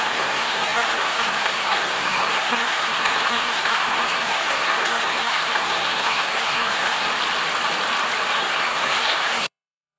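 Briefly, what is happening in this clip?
Shallow mountain trout stream running over rocks, a steady rush and babble of flowing water.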